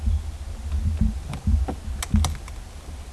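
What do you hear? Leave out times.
Light, irregular clicks and scrapes of a metal pick tool working behind the glued plastic trim piece on a BMW G30 gear selector, breaking the adhesive to pry the piece loose.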